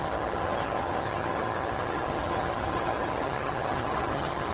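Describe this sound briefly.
Oiled vegetable skewers sizzling on the hot grate of a Big Green Egg charcoal grill, a steady hiss.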